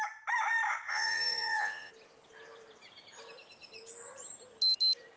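A rooster crows once, loud, followed by faint birds chirping. Near the end a smartphone alarm starts beeping, a high double beep about once a second.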